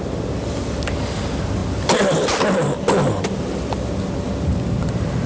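A pause in a man's spoken lecture, filled by the steady hum and hiss of a noisy recording. About two seconds in comes a brief vocal sound from the speaker, such as a murmur or throat-clearing.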